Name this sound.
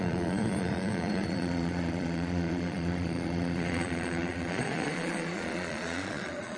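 race car engine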